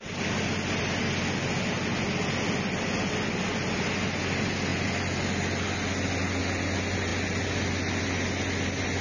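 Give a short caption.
Truck-mounted water-well drilling rig running steadily: an even engine drone with a low hum and a hiss, as water is circulated down the drill pipe to flush dirt from the bottom of the hole.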